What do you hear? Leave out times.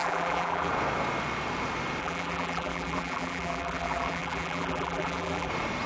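Road traffic ambience.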